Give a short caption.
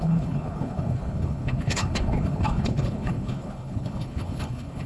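Hand tools and metal parts clicking and clinking while a car's front brake and suspension are worked on, over a steady low hum.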